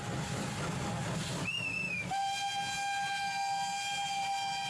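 Steam locomotive passing with a hiss of steam, then its steam whistle: a brief high toot about one and a half seconds in, followed from about two seconds in by one long steady whistle blast.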